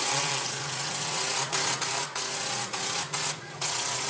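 Demolition derby car engines running and revving across a dirt arena, several at once, with a steady mix of engine noise.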